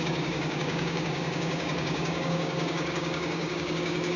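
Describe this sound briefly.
Two-head, 12-needle CNY1202 computerized embroidery machine stitching flat embroidery: rapid, even needle ticking over a steady motor hum.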